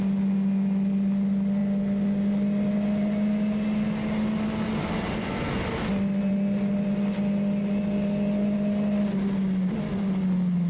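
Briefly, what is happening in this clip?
Race car engine heard on board at steady high revs over a constant rush of noise.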